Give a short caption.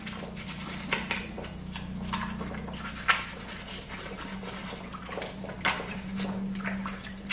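Hard plastic parts of a vintage Kenner Slave One toy clattering and knocking against each other and the ceramic sink as they are washed and scrubbed with a toothbrush in soapy water, with splashing and sloshing.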